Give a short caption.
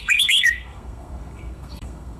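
Red-whiskered bulbul singing loud, short phrases of quick whistled notes.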